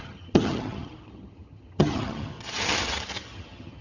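Fireworks going off: three sharp bangs, at the start, about half a second in and about two seconds in, each echoing away, followed by a rushing hiss lasting under a second.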